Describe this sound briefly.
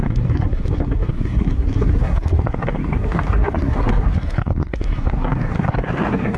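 Wind buffeting the camera microphone on a fast-moving electric mountain bike, with the rattle and knocks of the bike running over a bumpy dirt trail.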